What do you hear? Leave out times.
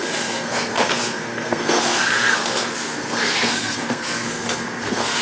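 Rustling and scuffing of a person shifting bare skin and hands across vinyl-covered folding gym mats, in irregular bursts with a couple of sharper knocks, over a faint steady hum.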